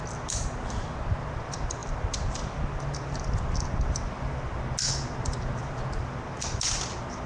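Miniature toy pistol's mechanism clicking as it is handled: a run of small, sharp clicks, with louder snaps about half a second in and twice more in the second half.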